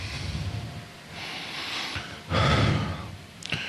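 A man breathing and sighing close to a handheld microphone, with a louder exhale about two and a half seconds in and a few small mouth clicks near the end.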